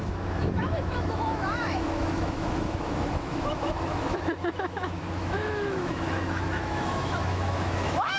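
Spinning fairground ride in motion: a steady low machine hum under a rushing noise, with voices calling out now and then.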